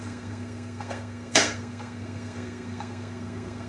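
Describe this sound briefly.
Electric kettle heating up.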